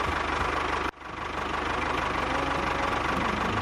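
Tractor engine running steadily with a rapid knocking beat. It cuts out abruptly about a second in and fades back up.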